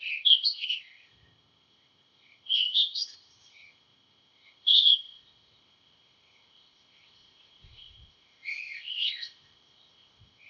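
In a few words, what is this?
bird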